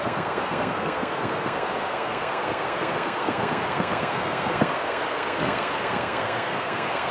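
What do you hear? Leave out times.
Heavy surf from a rough sea breaking on a beach: a steady wash of noise that swells louder now and then as big waves break, with wind on the microphone.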